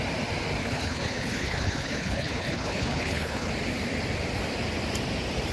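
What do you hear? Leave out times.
Steady rushing noise of wind buffeting the microphone outdoors.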